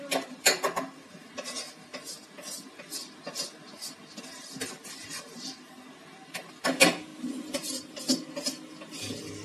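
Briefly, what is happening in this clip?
A steel slotted spoon scraping and clinking against steel cookware while scooping roasted urad dal out of a kadhai into a mixer-grinder jar. The clinks come irregularly.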